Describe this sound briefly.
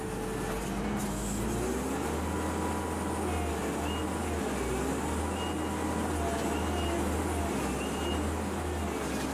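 Kubota compact track loader's diesel engine running under heavy load as the hydraulic tree puller digs into the soil and roots. Its pitch repeatedly sags and recovers as the load comes and goes.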